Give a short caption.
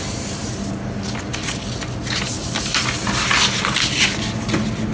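A sheet of printed paper being handled and folded on a wooden tabletop: uneven rustling and sliding, with occasional sharp taps and creases.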